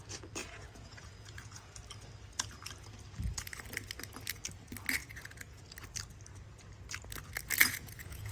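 Shell of a boiled fertilised duck egg (balut) being broken away by hand while a metal spoon scrapes and scoops inside it: scattered small cracks and clicks, the sharpest about eight seconds in.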